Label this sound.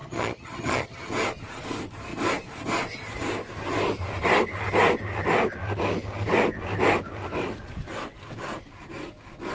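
woodworking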